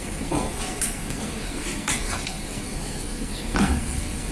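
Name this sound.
frying food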